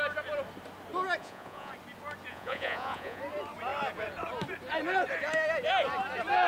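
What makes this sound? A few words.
voices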